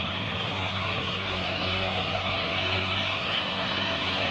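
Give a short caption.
Massey Ferguson 260 tractor's three-cylinder diesel engine running steadily while hauling a heavily loaded sugarcane trolley.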